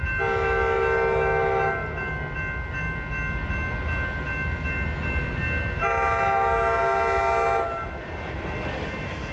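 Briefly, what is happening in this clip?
Coaster commuter train, led by its bi-level cab car, sounding its horn on approach in the grade-crossing pattern of long, long, short, long, over the train's low rumble. The last long blast is the loudest.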